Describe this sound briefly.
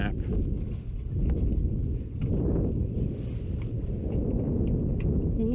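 Low rumbling wind and handling noise on a moving camera as a man climbs out of an inflatable dinghy onto a small sailboat.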